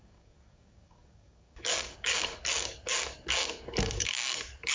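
Hand ratchet with a 1/4-inch hex-bit socket clicking in quick back-and-forth strokes, a burst of pawl clicks about two and a half times a second, starting a little under two seconds in, as it runs a lower-body bolt down to hand snug.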